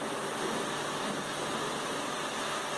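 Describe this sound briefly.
Automatic car wash running.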